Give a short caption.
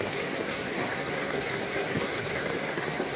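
A shallow river flowing over stones and boulders: a steady, unbroken rush of water.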